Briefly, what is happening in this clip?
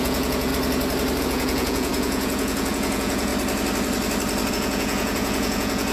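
Single-cylinder diesel engine of a generator set running steadily, a loud, even knocking beat with a deep hum.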